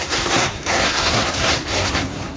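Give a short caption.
Crumpled packing paper rustling and crinkling in irregular bursts as a hand digs through it in a cardboard box.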